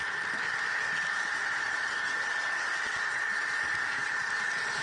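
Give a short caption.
Model train running along the layout track: a steady high whine from the model locomotive's motor and gearing over the continuous rolling noise of the wheels on the rails.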